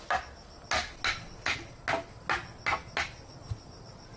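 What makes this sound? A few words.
bamboo post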